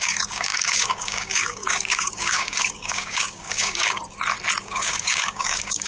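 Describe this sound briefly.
A person chewing crunchy fried pork and fresh mint leaves.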